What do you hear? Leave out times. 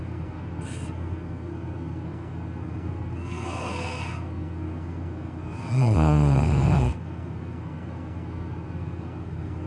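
Man snoring loudly in deep sleep.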